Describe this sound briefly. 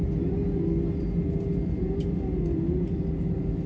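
Steady cabin noise inside a jet airliner rolling along the runway after landing: the deep rumble of engines and wheels with a constant low hum.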